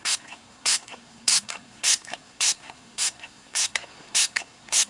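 Plastic trigger spray bottle squirting bleach solution onto a t-shirt: a quick run of about ten short hissing sprays, roughly two a second.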